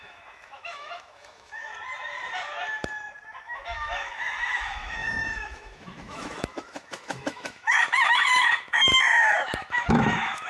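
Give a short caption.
Roosters crowing.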